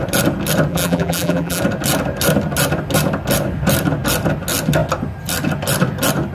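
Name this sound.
ratchet wrench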